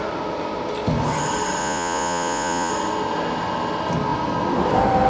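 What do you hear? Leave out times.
Edwards Pearson 60-tonne CNC press brake running.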